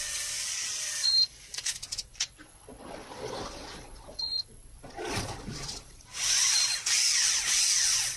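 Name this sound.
fishing reel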